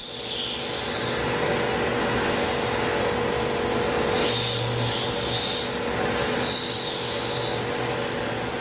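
Tormach 1100 CNC mill spindle running at 7500 rpm while a 3/8-inch four-flute chamfer mill breaks the edges of an aluminum part under flood coolant: a steady hiss and hum with a faint high whine that swells a few times.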